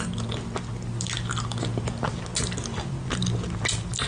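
Close-miked mouth sounds of a person eating: chewing with wet smacks and a few sharp crunchy bites.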